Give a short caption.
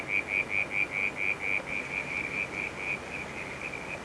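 An animal calling at dusk.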